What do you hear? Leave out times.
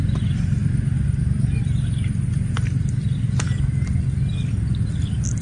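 Outdoor field ambience: a steady low rumble and a thin, steady high-pitched whine, with many short falling chirps coming in quick series.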